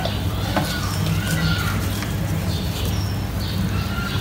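Small birds chirping in the background, short high calls several times a second, over a steady low hum.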